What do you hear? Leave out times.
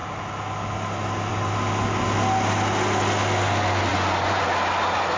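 Trains running past at close range: a steady train noise with a low hum.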